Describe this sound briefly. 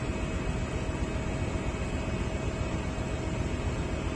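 Steady machinery noise of a ship's engine room, with a faint steady tone running through it.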